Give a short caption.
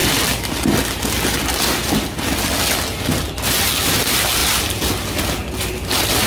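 Plastic courier mailer bag being torn open and its contents pulled out: a run of crinkling and rustling plastic with several sharp crackles as the bag rips.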